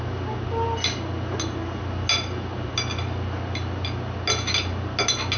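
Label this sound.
spoon and bowl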